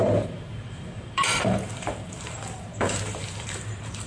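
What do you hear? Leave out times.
Hands mixing and kneading a sticky dough of mashed ripe banana, semolina and rice flour on a plate, with four sharp knocks on the plate along the way.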